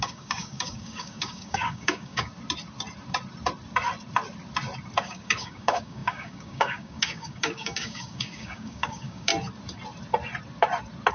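Minced garlic frying in oil in a nonstick frying pan: a steady sizzle broken by many sharp, irregular pops and crackles, several a second.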